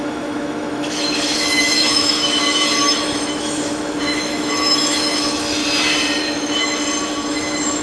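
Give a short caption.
Diesel railcar creeping along the depot tracks, its engine giving a steady hum.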